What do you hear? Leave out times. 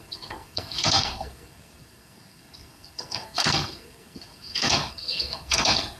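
Irregular light clicks and taps of a knitting machine's metal needles and latches as the folded piece is worked onto the needle bed by hand.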